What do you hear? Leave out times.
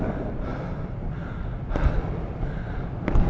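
Longboard wheels rolling over asphalt inside a road tunnel, a steady rumble broken by several short knocks and swells, with heavy breathing mixed in.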